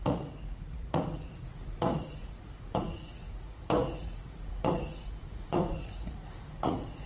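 Pen drawing straight lines across an interactive touchscreen board: about eight strokes, one roughly every second, each starting with a sharp tap and fading in a brief rub.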